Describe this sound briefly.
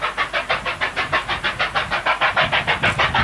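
NSW C38-class steam locomotive 3801 working hard.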